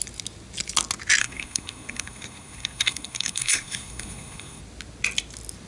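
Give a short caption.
Plastic lipstick cases being handled: caps pulled off and tubes twisted and tapped, giving scattered sharp clicks and brief scraping rustles.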